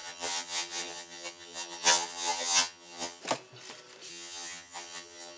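Cardboard box and plastic packaging of a camera starter kit being handled and unpacked: rubbing and scraping with a string of sharp clicks and knocks, the loudest two a little under a second apart about two seconds in.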